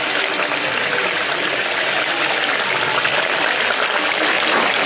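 Thin coconut-and-yogurt gravy boiling in a kadai, a steady, dense crackling of bursting bubbles, as fried katla fish pieces are laid into it.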